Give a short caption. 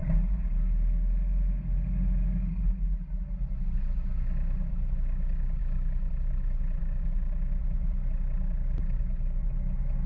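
Rigid inflatable boat (Parker 750 Baltic) running at speed: steady engine drone under heavy wind and rushing water.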